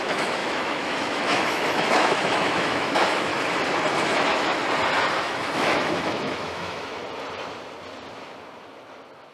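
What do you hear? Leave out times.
Freight train of autorack cars rolling past, the wheels clicking over rail joints. After the last car passes.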